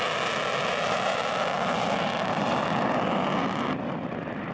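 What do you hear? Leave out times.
Eurofighter Typhoon's twin EJ200 turbofan engines as the jet rolls along the runway.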